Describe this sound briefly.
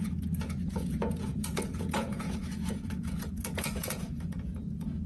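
Scattered small clicks, taps and rustles of things being handled, over a steady low hum.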